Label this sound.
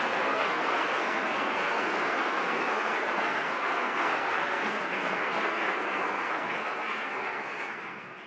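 applause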